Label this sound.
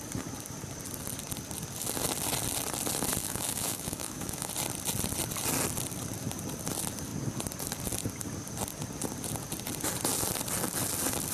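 wood fire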